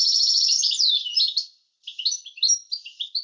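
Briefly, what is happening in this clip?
European goldfinch singing: quick twittering phrases broken by short pauses.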